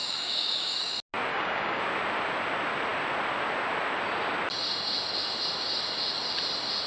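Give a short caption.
Steady high-pitched insect chorus over a background hiss.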